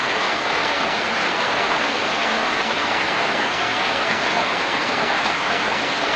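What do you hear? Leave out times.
Small forest spring trickling and splashing down a cascade of mossy rocks: a steady, even rush of water.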